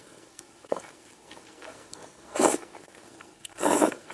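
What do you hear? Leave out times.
A person slurping mouthfuls of noodles in dark sauce.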